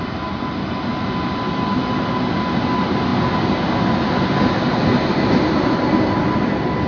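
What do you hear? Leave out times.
Indian Railways WAP-7 electric locomotive and its LHB passenger coaches passing close by, the rumble of wheels on the rails growing steadily louder as the train draws level. A thin steady whine runs through it.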